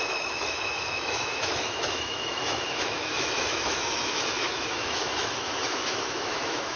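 New York City subway train pulling out and running along the rails, a steady rumble with high wheel squeal in the first few seconds that then fades, and scattered clicks of wheels over rail joints.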